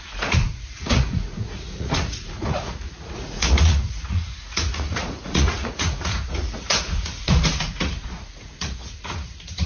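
Victiv AT25 aluminum tripod being collapsed, with irregular clicks and snaps of the leg clasps being unclasped and knocks and slides of the telescoping leg sections. The loudest knock comes about three and a half seconds in.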